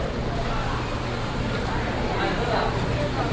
西屯市場, Xitun Dist., Taichung City - Traditional market
Traditional market, Walking in the traditional market area, Binaural recordings, Sony PCM D100+ Soundman OKM II